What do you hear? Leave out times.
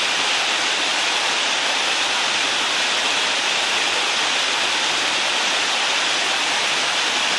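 Waterfall pouring steadily.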